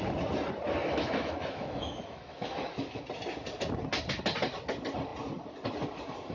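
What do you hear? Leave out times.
Indian Railways passenger train running along the track, heard from aboard.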